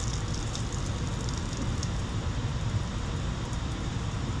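Liquid spattering steadily onto concrete as it leaks out through holes in a shoe that is being drunk from.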